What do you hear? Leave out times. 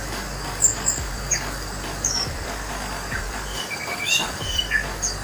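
Orange-headed thrush (anis merah) singing.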